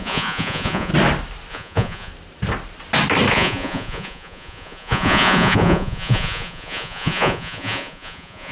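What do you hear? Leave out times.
Irregular knocks, clunks and short scraping sounds of hands-on woodworking: plywood deck panels and metal clamps being handled and set onto a wooden boat's deck framing.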